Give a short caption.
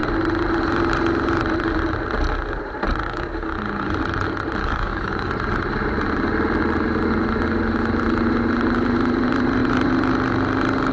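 Motorcycle engine running on the move.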